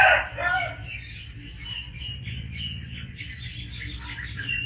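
Rooster crowing: one loud, held call just under a second long, followed by a shorter note, then faint high chirping.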